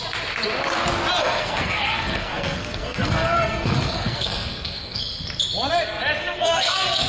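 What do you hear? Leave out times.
Basketball being dribbled on a hardwood gym floor, repeated bounces amid players', coaches' and spectators' voices, echoing in a large gymnasium.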